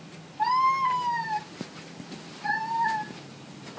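Tabby cat meowing twice: a long call of about a second that rises and then falls in pitch, then a shorter one.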